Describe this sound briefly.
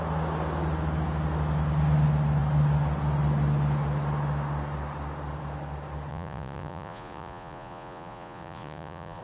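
A motor vehicle's engine running steadily with a low, pulsing hum.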